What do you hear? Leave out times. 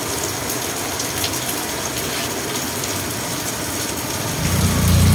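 Steady rain falling on a flooded street, with motor vehicles passing on the wet road now and then.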